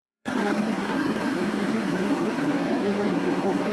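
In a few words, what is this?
drilling rig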